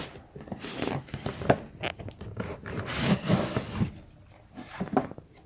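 Cardboard gift box and its paper packaging being handled and opened by hand: irregular rustling and scraping, with a longer scrape about three to four seconds in.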